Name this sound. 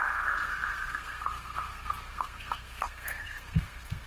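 applause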